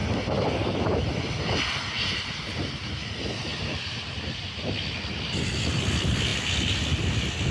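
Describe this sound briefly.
Jet airliner engines running.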